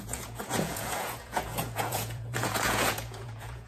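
Gift packaging being handled and opened by hand: a continuous rustling and crinkling with small crackles, louder in a few bursts.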